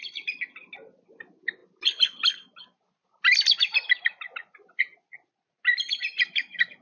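Bald eagles calling: four bouts of rapid, high chattering calls, the third the loudest. The female is greeting her mate as he arrives at the nest.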